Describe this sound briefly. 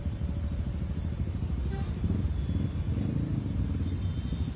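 Low, steady rumble of idling road traffic engines.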